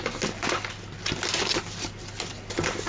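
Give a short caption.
Paper and cardboard packaging being handled by hand.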